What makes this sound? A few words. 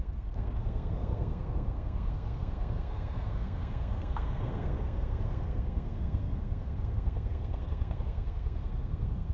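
engine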